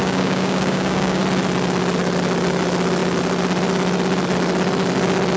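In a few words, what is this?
airplane engine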